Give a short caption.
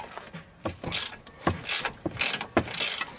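Hand ratchet clicking in repeated short strokes as the nut on top of the strut shaft is loosened, while the shaft is held still with vice grips.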